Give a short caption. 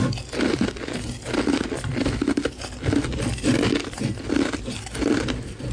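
A person chewing and crunching bites of carbonated ice pillow, frozen carbonated drink full of trapped bubbles that makes it crisp and hollow.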